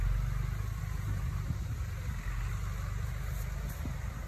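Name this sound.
bulldozer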